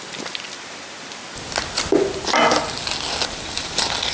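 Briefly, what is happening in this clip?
Plastic wrapping crinkling and rustling as it is pulled off a snake plant by hand.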